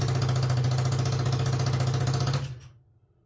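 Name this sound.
motorcycle engine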